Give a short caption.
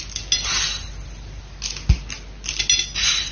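Silver sugar dragées clicking and rattling against a small glass bowl as pinches are picked out and scattered, in several short, faint bursts of high clinking.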